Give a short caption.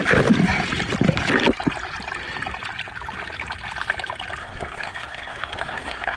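A hand swishing a freshly dug wapato tuber in a shallow running stream.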